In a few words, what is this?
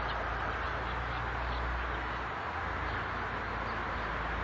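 ambient noise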